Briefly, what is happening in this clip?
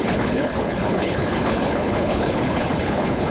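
A long freight train of open gondola wagons and timber flatcars rolling past at speed: a steady rumble and clatter of steel wheels on the rails, with the clickety-clack of wheels crossing rail joints.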